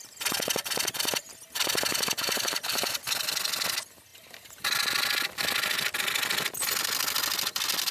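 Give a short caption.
Hand saw cutting through marine plywood in quick back-and-forth strokes. The sawing runs in long spells broken by a few short pauses.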